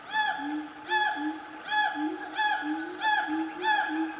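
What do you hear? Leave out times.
A siamang group calling.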